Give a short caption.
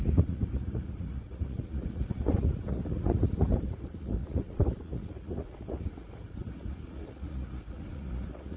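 Strong gusting wind buffeting the microphone.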